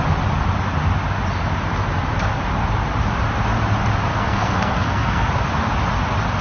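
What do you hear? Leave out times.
Steady traffic rumble and road hiss.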